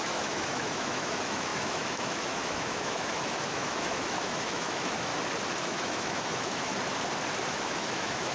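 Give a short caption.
Shallow rocky mountain stream running over boulders and stones, a steady water noise.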